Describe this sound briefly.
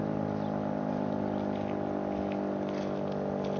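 Federal Signal STH-10A electromechanical outdoor warning siren sounding its Full Alert steady tone: one held, horn-like chord of several pitches that gradually grows quieter.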